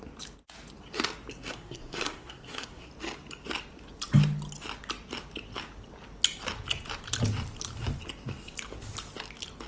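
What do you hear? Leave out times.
A person chewing and crunching crisp raw vegetables close to the microphone, with irregular bites and wet chewing throughout.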